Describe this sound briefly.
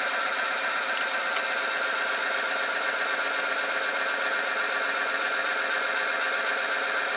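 Oil film strength test machine running under load: its electric motor spins a steel roller against the test sample bathed in engine oil heated to 100°C, giving a steady mechanical whine made of many tones.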